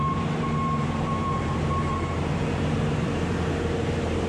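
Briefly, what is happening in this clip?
Bobcat skid-steer loader's diesel engine running steadily under load as it lifts a heavy pallet of feed bags on its pallet forks.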